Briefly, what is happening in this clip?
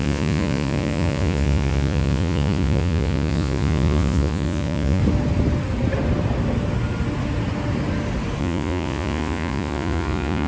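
Busy road traffic.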